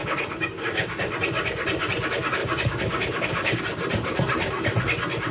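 Metal spoon scraping and rubbing soaked banana pulp against a stainless steel mesh sieve, pressing the liquid through. It is a continuous scraping made of many quick strokes.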